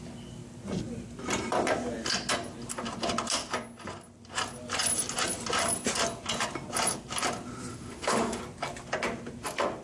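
Metal clinks and clicks as a Baer SS4 billet-aluminium four-piston rear brake caliper is set over the cross-drilled rotor and fitted to its mounting bracket. They come as an uneven run of sharp clicks with a short lull about four seconds in.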